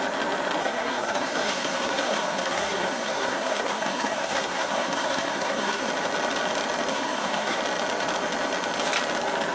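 Butane torch burning with a steady hiss, its flame heating a socket that holds a brass cartridge case for annealing. A faint click near the end.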